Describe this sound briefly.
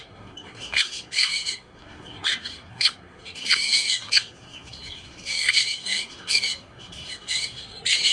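Sun conure chick calling.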